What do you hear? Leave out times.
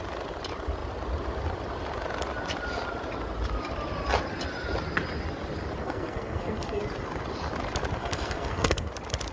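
Wind rushing over the microphone of a phone carried on a moving bicycle, with steady road rumble and a few sharp knocks from bumps.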